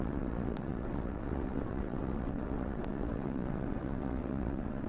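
Bajaj Pulsar NS160's single-cylinder engine running steadily at high revs near top speed, about 120 km/h, with wind rushing over the rider's microphone.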